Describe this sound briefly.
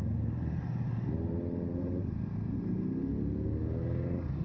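BMW F 850 GS parallel-twin motorcycle engine heard from the rider's seat, accelerating through the gears.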